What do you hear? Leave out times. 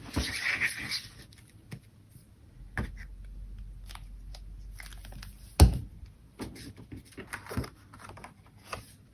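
Fine-tip squeeze bottle of fabric glue squeezed and drawn across cardstock.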